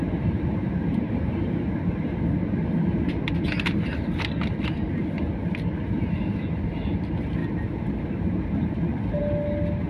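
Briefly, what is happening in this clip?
Steady low rumble of a jet airliner rolling on the ground, heard from inside the passenger cabin.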